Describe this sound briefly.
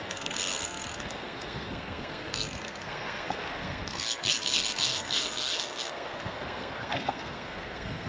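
Steady rush of stream water, with several short, high whirring runs of a fishing reel while a hooked rainbow trout is played.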